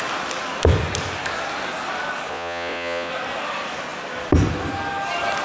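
Two steel-tip darts thudding into a Unicorn Eclipse HD sisal bristle dartboard, about three and a half seconds apart, over the low murmur of a large hall.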